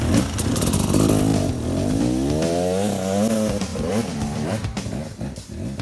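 Enduro dirt bike engine revving hard under throttle, its pitch climbing for about two seconds and then dropping away. At the start there is splashing as the wheels go through stream water.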